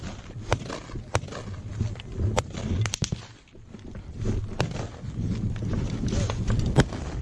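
Small-arms gunfire: about eight sharp single cracks at irregular intervals, the loudest about six and a half seconds in. Underneath is a low rumble of wind and movement on the helmet-mounted microphone.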